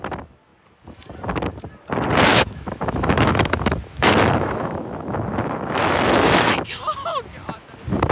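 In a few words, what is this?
wind noise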